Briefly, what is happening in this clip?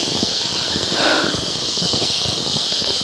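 Steady high-pitched insect chorus buzzing in the trees.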